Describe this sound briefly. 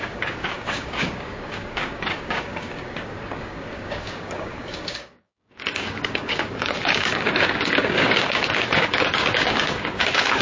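A wooden spoon stirs and scoops crunchy baked granola on a paper-lined tray, with light scattered crackles.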